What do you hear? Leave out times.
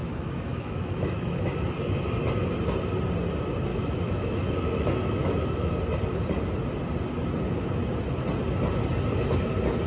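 Puyuma Express TEMU2000 electric multiple unit departing the station and running past at low speed.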